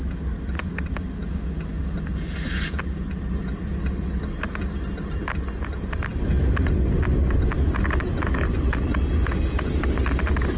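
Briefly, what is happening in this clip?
Diesel locomotive horn sounding a long blast, a short blast and a longer final blast, the closing part of a grade-crossing signal.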